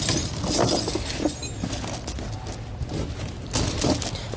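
Steel V-bar snow tire chain links clinking and jangling as the chain is lifted and draped over a tire, in several short rattles, the loudest about half a second in and again about three and a half seconds in.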